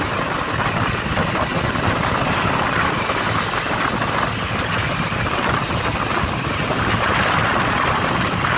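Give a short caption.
Small Honda motorbike engine running steadily on the move, under a steady rush of wind and road noise.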